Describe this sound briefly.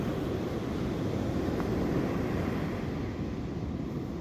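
Waves breaking on a sandy beach, mixed with wind buffeting the microphone.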